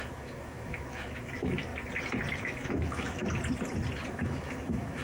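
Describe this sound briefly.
Panasonic top-loading washing machine turning its tub full of wet laundry.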